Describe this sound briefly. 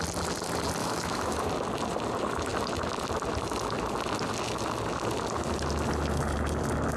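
Prawns, chicken wings and pork sizzling and crackling on the grill plate of an electric hotpot-and-BBQ cooker, with broth bubbling at the boil in the hotpot side.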